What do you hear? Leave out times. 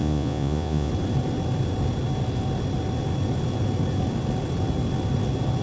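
Steady low background rumble, even and unbroken, with a faint steady high whine above it.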